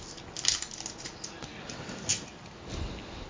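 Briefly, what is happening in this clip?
Foil trading-card pack wrapper being torn open by hand: a series of short crinkling rustles.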